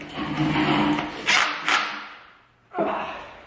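A cordless drill runs briefly with a steady whir, then metal brake parts clank and knock a few times.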